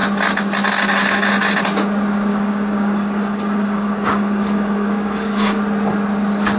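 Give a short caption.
Arc welding on a Generac generator's air filter housing: the arc crackles and spits.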